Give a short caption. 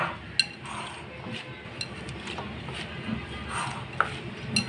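Pizza dough being kneaded by hand in a cut-glass bowl: soft squashing and rubbing of the dough, with irregular sharp clicks and clinks of hands and dough against the glass.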